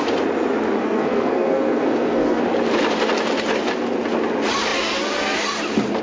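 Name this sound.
harvester head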